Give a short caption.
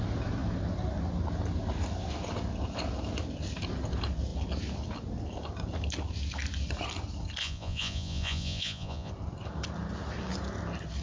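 Close-up chewing and mouth sounds of a person eating biryani rice: soft chewing with many small clicks and smacks, over a steady low hum.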